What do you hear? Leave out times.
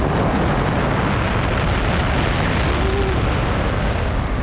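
Steady wind rushing over a helmet-mounted camera's microphone during flight under an open parachute canopy.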